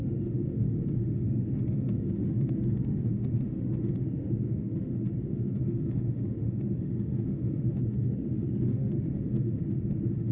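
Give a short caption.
Airliner cabin noise during the descent: the steady low rumble of the jet engines and airflow, heard from a window seat over the wing.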